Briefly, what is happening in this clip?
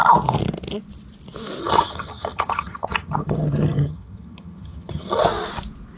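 Boston terrier biting and crunching a hard duck-bone chew treat, in irregular sharp crunches with loud cracks as the hard treat breaks.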